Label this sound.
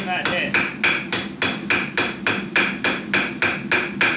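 hammer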